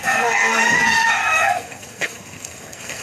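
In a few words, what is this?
rooster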